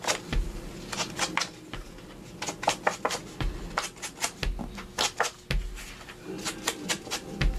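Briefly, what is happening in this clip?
Ink blending tool dabbed on an ink pad and rubbed along the edges of a paper tag: dense runs of quick taps and scrapes.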